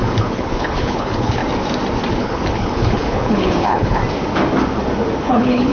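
Paper banknotes rustling and flicking as they are counted by hand, a series of short crisp clicks over a steady loud background noise. A few brief words are spoken near the end.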